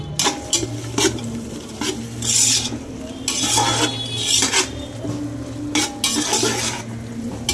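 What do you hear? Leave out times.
Perforated metal skimmer spoon scraping and clinking against a metal pot in irregular strokes while stirring sliced onions that sizzle in hot oil.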